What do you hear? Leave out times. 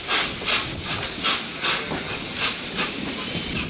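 LNER A4 Pacific 4464 Bittern's three-cylinder steam exhaust beating steadily, heard from a carriage window, with the train's running rumble underneath.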